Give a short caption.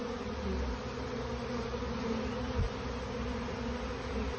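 A honeybee swarm buzzing.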